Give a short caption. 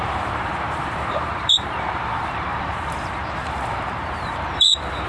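Dog-training whistle.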